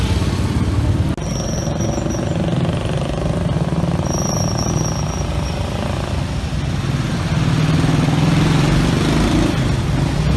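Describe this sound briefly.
Street traffic: motorcycle and car engines running and passing close by, rising and falling.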